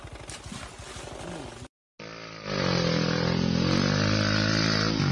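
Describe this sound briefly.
A motorcycle engine puttering at low revs.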